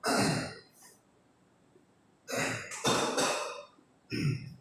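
A man coughing four times, two of the coughs close together in the middle.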